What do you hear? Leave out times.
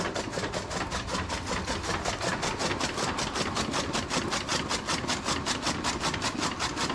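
Belt-driven electric-motor machine running.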